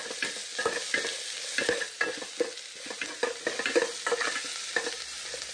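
Chopped onions sizzling in hot oil in an aluminium pot while a metal spoon stirs them, scraping and clinking against the pot about three times a second; the onions are being sautéed until golden.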